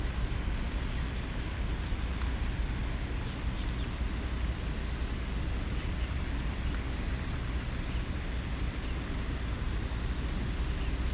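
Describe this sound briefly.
Steady wind rumble on the microphone, a low buffeting with an even hiss above it.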